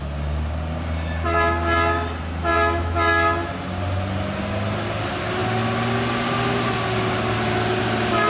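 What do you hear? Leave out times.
Trackmobile railcar mover's diesel engine working hard as it moves a cut of covered hopper cars, its pitch shifting.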